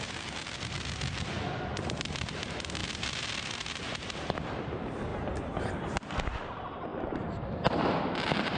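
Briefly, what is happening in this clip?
Fireworks going off all around.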